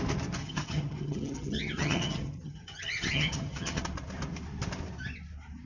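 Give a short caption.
Cockatiels calling with many short chirps, broken by several loud bursts of wing-flapping as birds flutter against the cage wire.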